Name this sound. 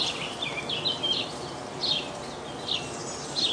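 bird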